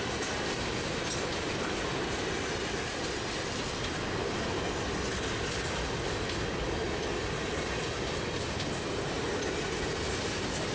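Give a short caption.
Freight train of covered hopper cars rolling past close by: a steady loud rumble and rattle of steel wheels on the rails.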